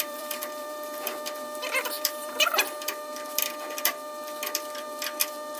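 Irregular light metal clicks and taps from hand work on the pipe fittings of a diesel starting air line, as a nut is loosened and the line moved, over a steady hum with several held tones. A few louder clicks come about one and a half to two and a half seconds in.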